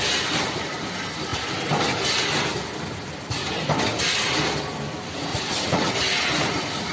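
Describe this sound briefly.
Multihead weigher and vertical bagging machine running as snack bags are packed: a steady mechanical clatter.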